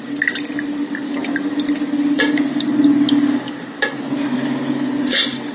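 Soaked raw rice and urad dal scooped by hand out of their soaking water and dropped into a steel mixer-grinder jar: wet squishing and dripping water, with a few light taps on the steel, the loudest a little before the end.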